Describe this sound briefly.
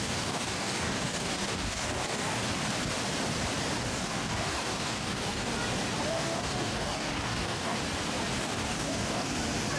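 Dunhinda Falls, a large waterfall in brown flood, giving off a steady rushing noise of falling water.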